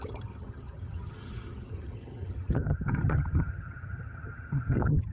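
A few light clicks as a toy car is pushed along the concrete pool edge. About two seconds in, the sound turns suddenly to a muffled underwater rush and rumble as the microphone goes under the pool water, with a steady thin hum over it.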